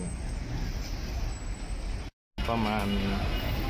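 Steady city street traffic noise. It drops out completely for a split second about two and a half seconds in, where the recording is cut.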